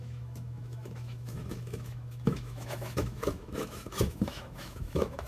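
Cardboard shipping box being opened by hand: irregular scraping, rustling and clicks of the flaps and lid being handled, busiest from about one and a half seconds in, over a steady low hum.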